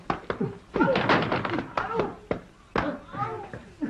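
Voices from an old film's soundtrack, broken by several sharp knocks or thuds.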